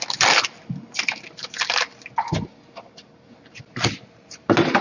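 Trading cards being flipped through by hand, with irregular short clicks and rustles of card stock sliding and snapping against card stock. A couple of sharper snaps come near the end.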